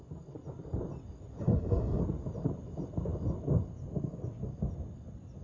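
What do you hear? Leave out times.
Thunder from a storm: low rolling rumbles that swell and fade.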